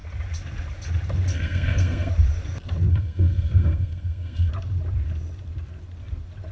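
Wind buffeting the microphone aboard a sailing yacht under way: a low rumble that swells and fades, loudest in the middle, with faint rushing of water along the hull.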